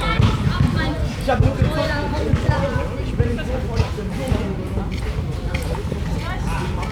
Sebastianstraße, Berlin, Germany - Ballgames and kids in Luisenstädtischer Kirchpark
These playground always seem very popular. The weather was fine and there are a lot of people around. The autumn colours were great too with leaves thick upon the ground. There are some big trees here including one shimmering aspen with an intriguing hollow trunk.